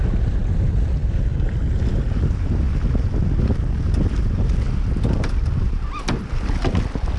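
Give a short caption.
Wind buffeting the microphone over the rush of water along a sailing catamaran's hull, a steady rough noise heaviest in the lows.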